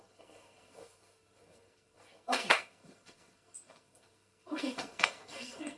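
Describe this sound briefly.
A dog's short vocal sounds.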